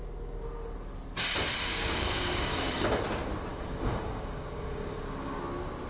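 A low steady hum inside a Tobu 10000 series commuter car. About one and a half seconds in, a sudden loud hiss of compressed air from the car's pneumatic system lasts about a second and a half, then dies away.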